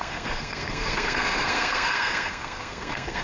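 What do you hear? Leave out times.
Skis carving turns on packed groomed snow.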